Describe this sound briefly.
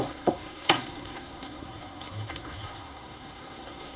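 Eggs frying in hot oil in a nonstick pan with onions and peas, a steady sizzle.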